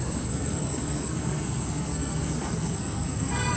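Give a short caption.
Steady outdoor background noise, mostly a low rumble, with a thin high-pitched whine held steady throughout.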